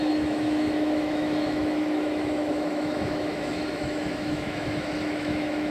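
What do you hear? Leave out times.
Boeing 767's twin jet engines running at low taxi power as the airliner lines up on the runway: a steady low tone over an even rushing noise.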